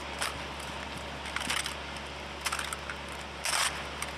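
Drill rifles being handled by a platoon: scattered sharp clicks and slaps of hands striking the rifles, with one louder clatter about three and a half seconds in.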